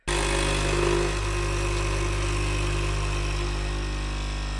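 Espresso machine's pump buzzing steadily and loudly while coffee pours into a mug. The buzz starts abruptly just after the beginning.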